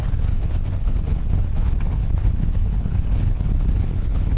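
Steady low rumble of a car driving along a road, road and engine noise heard from inside the car.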